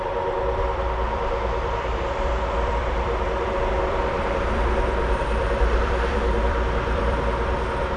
Umeå, Reklam AB Hemvagen, ventilation duct
Umeå Municipality, Sweden